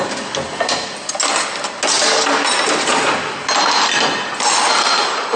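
Crockery and trays clattering and clinking as a robot arm sorts them from a conveyor into a dishwasher rack on a Hobart robotic dishwashing line. The knocks come irregularly over a background of machine noise and grow busier from about two seconds in.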